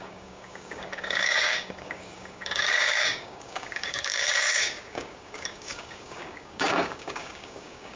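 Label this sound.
hammer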